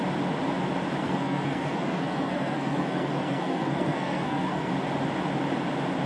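Steady rush of a car's heater blower fan with the hum of the Ford Focus's 1.0-litre three-cylinder engine idling, heard inside the cabin while the car warms up from a cold start.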